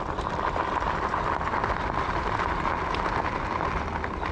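Electric bike tyres rolling over a gravel trail: a steady crunching hiss dotted with small pops and crackles of stones. A low rumble and a steady high whine run underneath.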